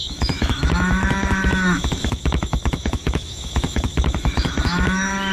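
Cow mooing twice, two calls of about a second each, some four seconds apart, over a quick patter of clicks.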